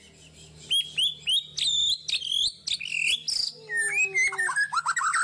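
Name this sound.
songbird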